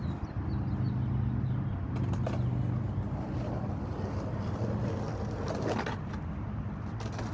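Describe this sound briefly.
Skateboard wheels rolling over rough asphalt with a steady rumble.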